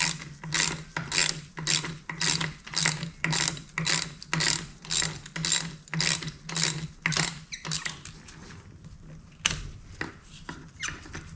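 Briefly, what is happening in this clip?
Socket ratchet clicking while backing out a spark plug.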